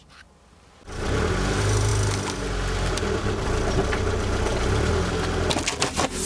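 A car's tyre crushing objects: after a few faint clicks, the car's engine comes in about half a second in and runs steadily under continuous crackling and crunching, with a run of sharp snaps near the end.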